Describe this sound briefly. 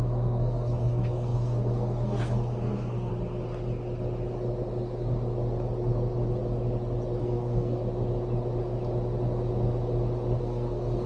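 Steady low electric hum of a small aquarium's water pump running.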